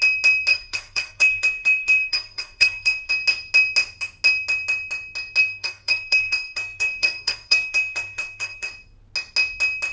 Sound effects > Other
Glass applause 8
applause, clinging, FR-AV2, glass, individual, person, Rode, single, solo-crowd, stemware, wine-glass, XY